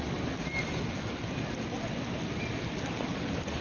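Steady rain falling on wet stone paving: an even, continuous hiss of rain spattering on the open courtyard floor.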